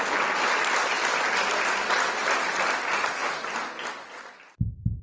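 Surf breaking on a rocky shore: a steady crackling hiss of waves that fades out about four seconds in, followed by a few short low thumps near the end.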